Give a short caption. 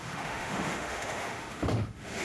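Sliding blackboard panels being pushed along their vertical tracks.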